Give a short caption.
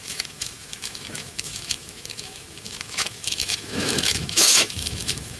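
Thin Bible pages being turned by hand: faint flicks and soft paper rustling.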